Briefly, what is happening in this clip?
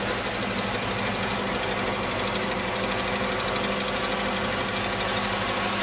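Loud, steady drone of a river hydrofoil's engines under way, heard from on board.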